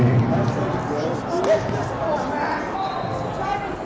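Indistinct voices and chatter from people in a large hall, with a single sharp thump a little under two seconds in.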